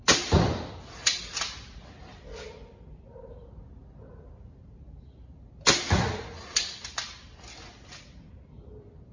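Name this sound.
bow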